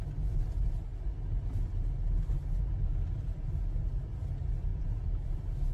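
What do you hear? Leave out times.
Steady low rumble of a car driving slowly, heard from inside the cabin: engine and tyre noise on the road.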